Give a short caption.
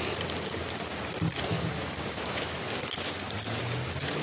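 Small Lego Technic plastic pins and parts clicking and tapping as they are handled and pressed into place, in scattered faint clicks.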